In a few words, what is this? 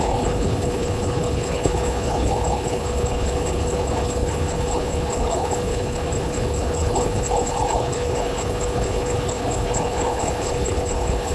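lapwing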